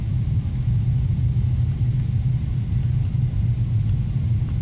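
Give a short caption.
Steady low rumble of cabin noise inside a Boeing 777 airliner in flight, from its engines and the air rushing past the fuselage, even throughout with no change in pitch.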